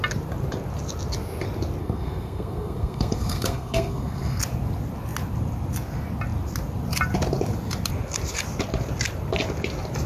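Fresh okra pods being cut by hand with small knives: scattered sharp clicks and snaps as the pods are cut and the pieces drop into an aluminium bowl, a few of them ringing briefly, over a faint low rumble.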